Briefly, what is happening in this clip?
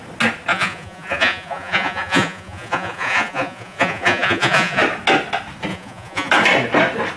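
Plastic retaining clips of a Toyota FJ Cruiser's cowl panel being broken and pried out by hand and tool: irregular clicks, snaps, knocks and scraping of hard plastic and metal, in clusters with short pauses.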